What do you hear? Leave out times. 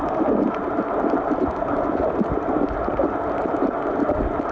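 Muffled underwater noise picked up by a camera held below the surface: a steady dull rush with gurgling, broken by a few deep thumps.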